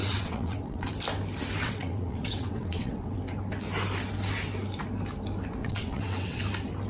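A person eating spicy instant ramen noodles fast: irregular wet slurps and chewing every second or so, over a steady low hum.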